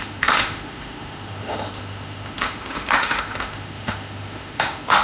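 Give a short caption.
Intermittent typing on a computer keyboard: scattered key clicks, mostly light, with a few louder strokes, over a low steady hum.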